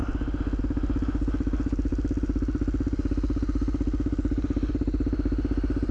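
Yamaha TTR250's single-cylinder four-stroke engine idling steadily, with an even, rapid pulse.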